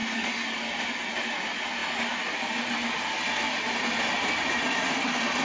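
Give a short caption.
Red LHB passenger coaches of an express train rolling past, the wheels clattering over the rail joints in quick repeated clicks over a steady rumble and hiss.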